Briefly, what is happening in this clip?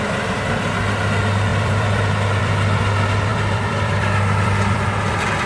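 Rice combine harvester running steadily: a diesel engine's constant low hum under a broad, even mechanical noise.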